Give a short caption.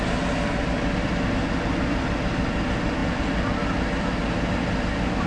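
Tractor's diesel engine running steadily, heard from inside the cab.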